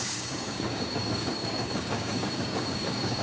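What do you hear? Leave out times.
Mikado (2-8-2) steam locomotive rolling along, heard from its cab: a steady clatter of wheels and running gear under a constant thin high hiss.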